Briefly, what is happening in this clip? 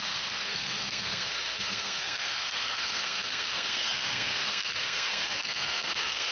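N scale model train, an Atlas NJ Transit ALP-45DP with multilevel coaches, running past on sectional track: a hiss of metal wheels on the rails with many small rapid clicks and a faint high whine. It grows louder as the train comes by.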